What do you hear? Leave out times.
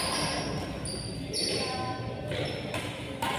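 Badminton rally in a reverberant indoor hall.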